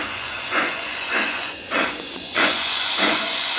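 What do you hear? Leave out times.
Steam locomotive exhaust chuffs with a steady hiss underneath, played by a Zimo DCC sound decoder through the speaker of a USA Trains FEF-3 large-scale model.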